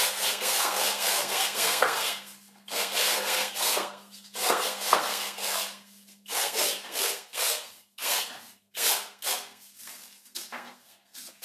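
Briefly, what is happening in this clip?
Plastic hand float rubbing fresh bark-beetle (koroed) decorative plaster on a wall to raise its grooved texture: quick repeated scraping strokes in spells, broken by short pauses.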